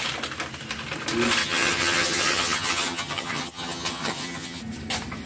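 Plastic bag of dried stockfish crinkling as it is handled, over a steady rushing noise.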